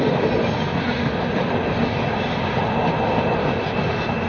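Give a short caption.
Empty coal hopper cars of a Norfolk Southern freight rolling past, with steady wheel-on-rail noise.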